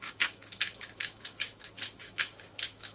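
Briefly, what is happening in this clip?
Salt-and-pepper grinder being twisted: two bouts of rapid crunchy clicking.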